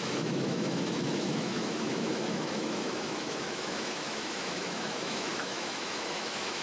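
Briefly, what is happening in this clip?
Severe thunderstorm: heavy rain and strong wind make a dense, steady noise.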